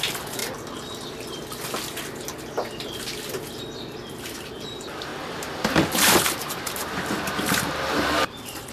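Raw chicken wings being tipped by the crateful into a large plastic tub: wet slithering crashes of meat and plastic, loudest at the start and about five and a half seconds in, over steady background noise.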